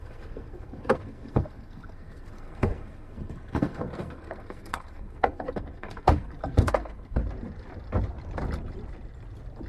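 Irregular knocks, clacks and splashes on a small open fishing boat as gear is handled over the side, above a steady low rumble of water and wind.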